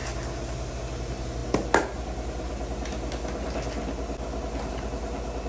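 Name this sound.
dog bowl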